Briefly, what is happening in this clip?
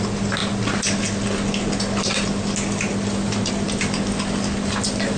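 Close-up eating sounds: a wooden spoon tapping and scraping in a paper food cup, with chewing and mouth clicks, heard as irregular sharp clicks.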